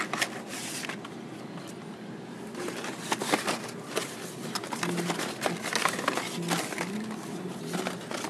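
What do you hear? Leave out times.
Blister-carded Hot Wheels cars being rummaged through in a cardboard shipper: plastic blisters and card backs clacking and rustling in quick, irregular clicks, over a steady low background hum.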